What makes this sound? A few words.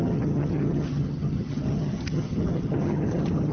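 wind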